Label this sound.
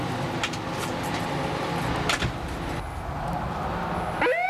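siren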